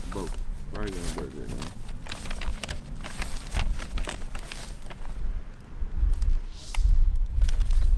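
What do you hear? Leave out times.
A jet airliner flying low overhead on its approach to land.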